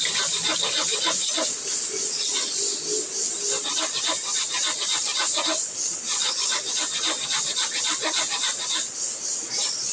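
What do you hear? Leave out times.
A hand saw cutting through a bamboo stalk near its base, in bursts of quick rasping strokes with short pauses between.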